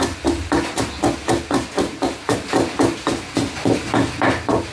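Pestle pounding chili and salt in a mortar: rapid, even knocks, about four a second.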